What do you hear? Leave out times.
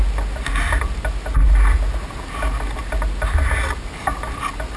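Wind buffeting a handlebar-mounted camera's microphone, a low rumble.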